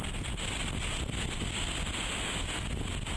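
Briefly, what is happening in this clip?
Strong wind buffeting the microphone, a loud, steady rumble, over heavy surf breaking.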